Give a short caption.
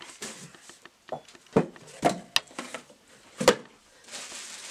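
Packaging being handled while unboxing: a few knocks and taps of items and a small cardboard box.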